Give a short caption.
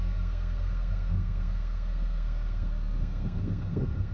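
Exhaust note at the tailpipe of a Ford Ranger's 2.3-litre four-cylinder engine, idling steadily through a new Dynomax cat-back system with a deep, burbling tone.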